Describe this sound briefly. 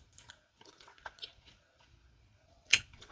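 Close-up mouth sounds of a person eating santol fruit and green tamarind pods: wet chewing, crunching and lip smacks.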